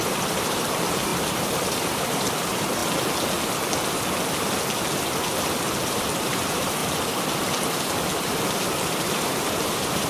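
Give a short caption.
Steady rain falling: a dense, even hiss peppered with many small drop ticks.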